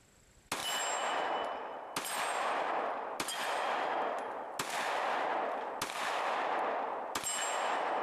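Six shots from a Glock 43 9mm pistol, fired about one every second and a half. Each shot is a sharp crack with a brief high ring, followed by about a second of rolling echo that fades away.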